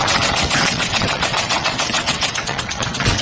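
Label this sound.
pyrotechnics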